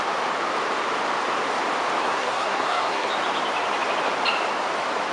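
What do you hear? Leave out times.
Heavy storm rain on a leaking barn, a steady dense hiss of rain and running water.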